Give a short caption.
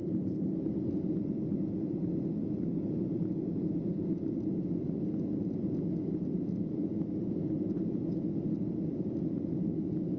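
Boeing 737-800 cabin noise heard from a window seat during the climb after takeoff: a steady, deep drone from the CFM56-7B turbofan engines and the air rushing past the fuselage.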